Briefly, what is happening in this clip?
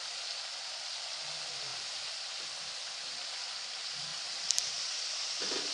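Namak pare, strips of maida dough, sizzling with a steady hiss as they deep-fry in hot oil in a metal kadhai.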